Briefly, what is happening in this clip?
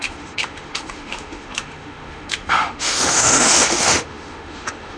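Slurping of cold noodles and broth from a metal bowl held to the mouth.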